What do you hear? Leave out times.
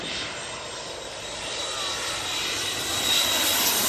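A SkyJet BAe 146 four-engine turbofan airliner passes low overhead on landing approach.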